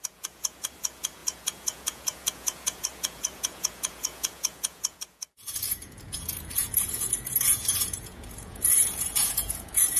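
Fast, even clock ticking, about five ticks a second, which stops about four and a half seconds in. After a short gap comes a metallic jingling of small dangling pieces, like bridal kaleere swaying, over a low hum.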